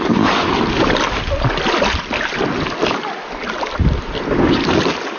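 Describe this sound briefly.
Paddle strokes in river water: irregular dips and splashes, with now and then a sharp knock, and some wind on the microphone.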